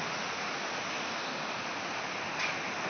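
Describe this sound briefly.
Muddy floodwater rushing past in a fast, churning torrent: a steady, loud wash of water noise, with a few brief knocks scattered through it.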